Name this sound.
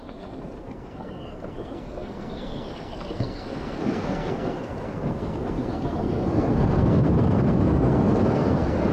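ambient noise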